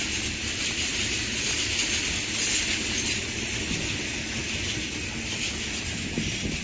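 Freight train of covered goods wagons rolling past, with a steady rumble and rattle of wheels on the rails.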